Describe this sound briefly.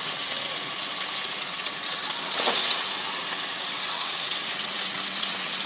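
Raw chicken pieces sizzling steadily in caramelized sugar and oil in a hot pot: the sugar browning step of a Dominican pollo guisado, searing and colouring the chicken.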